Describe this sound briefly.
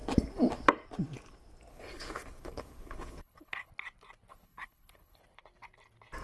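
Close-miked chewing and biting of boiled papaya stems in spicy pecel sauce: irregular crunching and wet mouth sounds.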